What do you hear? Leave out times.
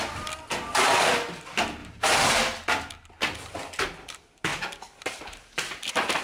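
Flat-pack IKEA Hemnes daybed boards and cardboard packing being shifted and slid over a wooden floor.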